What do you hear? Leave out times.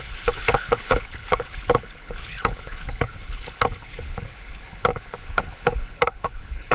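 Plastic sit-on-top kayak being paddled through calm, gently lapping sea water into the shallows: a steady wash of water and wind with frequent knocks and clicks.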